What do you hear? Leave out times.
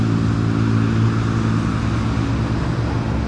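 Road traffic ambience.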